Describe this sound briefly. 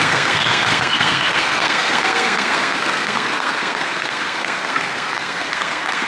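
Large crowd applauding steadily, the clapping slowly dying down.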